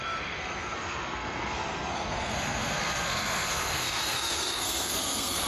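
Twin-engine jet airliner on final approach, gear down, passing low overhead: jet noise that swells as it nears, with a high whine that falls in pitch as it goes over.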